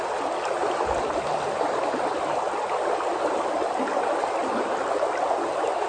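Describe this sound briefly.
Shallow creek flowing over rocks and gravel: a steady, soft babble of running water.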